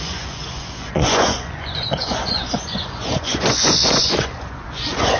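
White boxer dog digging in loose soil with its front paws: a run of quick scrapes and scatters of dirt, thickest near the end, with one louder rush of noise about a second in.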